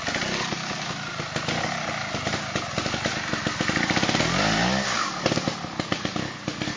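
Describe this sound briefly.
Trial motorcycle engine worked at low speed over rocks.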